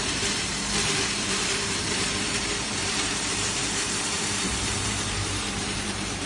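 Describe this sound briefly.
Electric feed-mill crusher with an 11 kW motor running steadily while grinding grain fed from a sack. It gives a loud, steady hum with a dense hiss over it.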